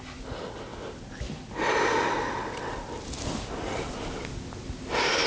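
A woman breathing deeply and audibly in a yoga pose: two long breaths, the second louder, about three seconds apart.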